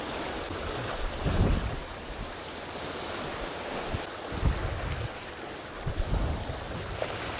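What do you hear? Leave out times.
Waves breaking on a beach, a steady rushing wash that swells and falls.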